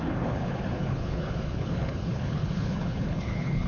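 Steady low rumble of road and engine noise inside a car's cabin.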